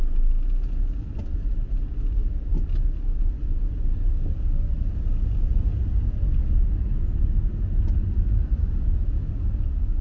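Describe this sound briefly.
Street traffic: a steady low rumble of road vehicles.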